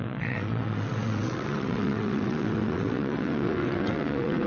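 A road vehicle's engine running as it goes by, a steady hum that slowly rises in pitch and grows louder toward the end.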